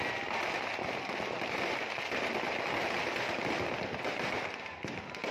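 Firecrackers packed inside a burning Ravana effigy going off in a dense, rapid crackle, heaviest in the middle and thinning out near the end, with a few sharper bangs.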